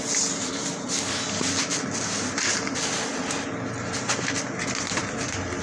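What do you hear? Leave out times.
Hitachi cash-deposit ATM: a short beep as the account type is chosen.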